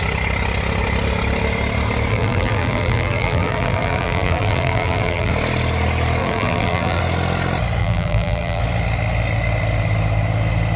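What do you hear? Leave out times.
Steady tractor-engine sound, running without let-up.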